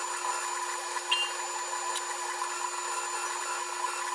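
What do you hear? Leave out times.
UP Plus 2 3D printer running during a print, its motors and fan giving a steady mechanical whine with fixed tones.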